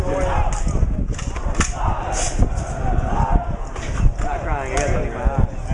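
Indistinct talking among a small group, with wind rumbling on the microphone throughout. From about four seconds in, one voice rises and falls in pitch for about a second.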